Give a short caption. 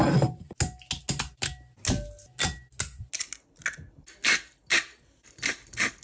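A knife slicing through raw boneless chicken thighs on a wooden cutting board.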